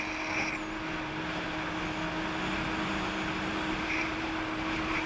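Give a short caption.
Jet ski engine running at a steady low speed.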